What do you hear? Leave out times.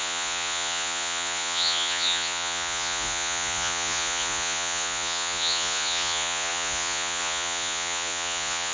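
A chorus of cicadas keeps up a steady, even high drone.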